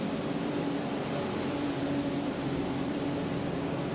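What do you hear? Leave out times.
Steady machinery noise: a constant hum of two held tones under a loud even hiss.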